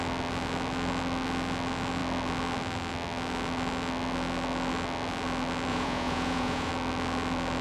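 Zenith CH 750 Cruzer's engine and propeller droning steadily in cruise flight, heard faintly inside the cockpit as an even noise with a constant low hum.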